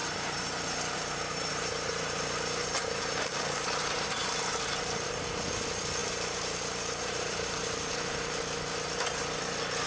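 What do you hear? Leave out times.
Engine-driven Gripo log splitter running steadily while splitting logs.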